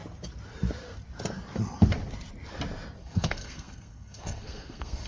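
A bunch of keys on a ring jangling, with scattered small clicks and knocks, the loudest about two seconds in.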